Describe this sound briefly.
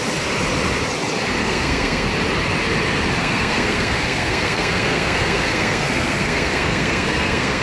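Flood-swollen mountain stream rushing steadily, its current strong with typhoon rainwater.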